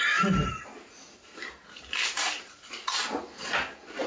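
Pringles crisps being crunched in the mouth, about two quick crunches a second, after a short loud sound at the very start.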